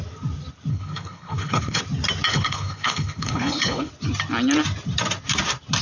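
A metal spoon clicking and scraping against a small ceramic bowl in quick, irregular taps as ingredients are stirred and scooped.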